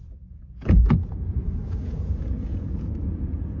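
Two sharp knocks a fraction of a second apart about a second in, then a steady low rumbling noise.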